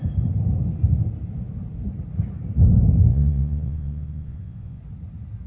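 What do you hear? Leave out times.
Long roll of thunder from a thunderstorm.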